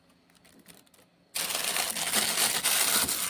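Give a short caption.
A couple of light clicks.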